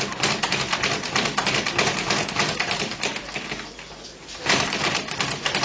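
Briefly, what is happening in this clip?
Busy boxing-gym training: a dense run of quick sharp taps and slaps from gloves and feet, thinning briefly.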